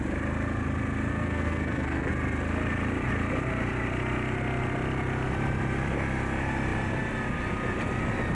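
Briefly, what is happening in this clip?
Yamaha Grizzly ATV engine running under way.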